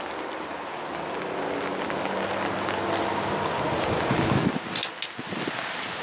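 Steady rain, with a vehicle going by on a wet road that grows louder to a peak about four seconds in and then fades, followed by two sharp clicks about five seconds in.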